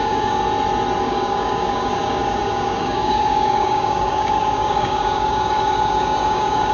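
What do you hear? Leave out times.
A small motor running steadily, giving a constant hum with a high whine.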